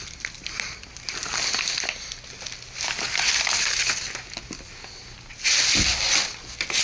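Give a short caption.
A cat chewing and tearing at a slice of ham. Scattered small clicks come first.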